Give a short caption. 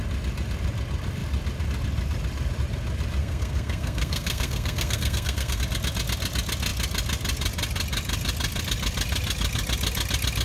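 Vintage John Deere two-cylinder tractor engine working under load as it pulls a weight-transfer sled, its exhaust beating in a rapid, even rhythm.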